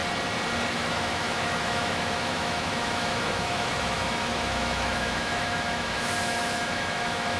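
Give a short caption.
OKK PCV-50 CNC vertical machining center milling aluminum under flood coolant: a steady whine of several tones over a hiss of coolant spray.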